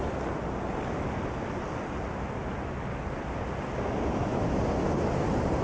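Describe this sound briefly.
Ocean waves rolling onto a beach: a continuous wash of surf.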